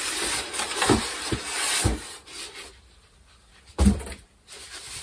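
A foam RC jet fuselage rubbing and scraping against its styrofoam packaging tray as it is worked loose and lifted out. A few light knocks come in the first two seconds, and a louder thump comes about four seconds in.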